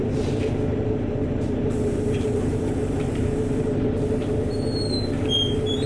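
Steady drone inside a moving LiAZ-4292.60 city bus: the diesel engine hums evenly under road rumble. A few short high chirps come near the end.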